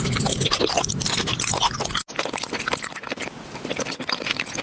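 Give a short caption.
Crunchy chewing of candy, dense rapid crackles and crunches.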